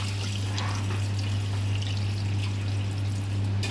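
Tap water pouring and trickling as split chickpeas (chana dal) are rinsed in a plastic bowl and drained into a steel sink. A steady low hum runs underneath.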